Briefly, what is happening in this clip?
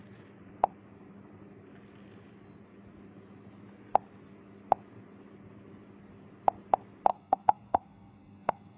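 Taps on an Android smartphone's touchscreen, each a short sharp click: a few single taps.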